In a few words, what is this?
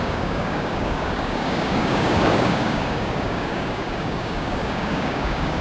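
sea waves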